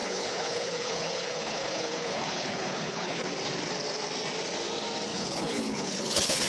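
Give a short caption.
A pack of late model stock cars racing on a paved oval, their engines running hard at speed.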